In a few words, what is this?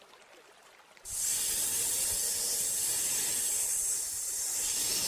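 snake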